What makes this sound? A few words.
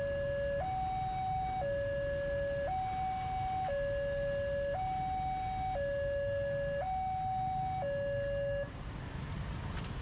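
level crossing alarm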